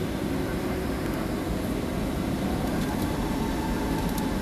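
Boeing 737-700 cabin noise while the airliner taxis onto the runway: a steady low rumble of its CFM56-7 jet engines and rolling gear, heard from inside the cabin, with a faint whine coming in near the end.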